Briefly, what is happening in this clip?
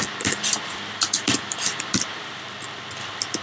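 Typing on a computer keyboard.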